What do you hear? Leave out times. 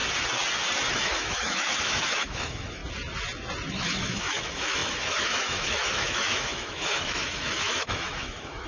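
Dry grass thatch rustling and crackling as it is handled and pressed down on a roof.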